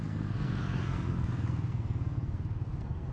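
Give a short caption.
Street traffic: the steady hum of motor vehicles running past, with a continuous low engine drone and road noise.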